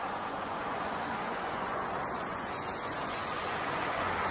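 A motor vehicle driving: a steady rushing noise that slowly grows louder, with a low steady hum joining near the end.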